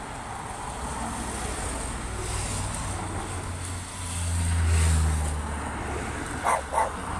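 A motorcycle passing close by on the road, its engine swelling and fading, loudest about four and a half seconds in. A dog barks twice near the end.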